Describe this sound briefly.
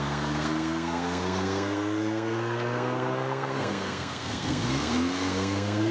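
Mercedes-AMG A45 hatchbacks' turbocharged four-cylinder engines accelerating hard. The engine note repeatedly rises in pitch and drops back at each upshift, several runs in a row, with a few sharp cracks among them.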